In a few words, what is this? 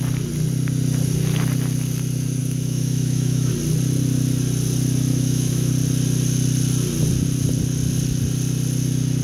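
pressure washer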